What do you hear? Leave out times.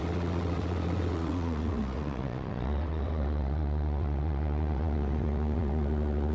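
Caterpillar diesel engine of a 1984 Peterbilt 362 cabover running under load at highway speed, with wind and road noise over the cab roof.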